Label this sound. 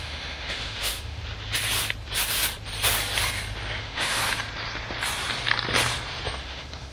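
plastic bag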